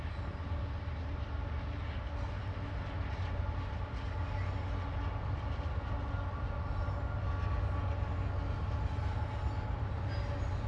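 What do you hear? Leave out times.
Freight train rolling steadily across a steel bridge: a continuous low rumble of wheels on rail, with faint scattered clicks and thin high tones over it.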